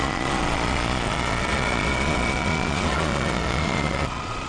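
Kawasaki Ninja 250R's parallel-twin engine running while the bike is ridden down the road, under a steady rush of wind noise. The engine pitch lifts a little mid-way, and the sound drops suddenly near the end.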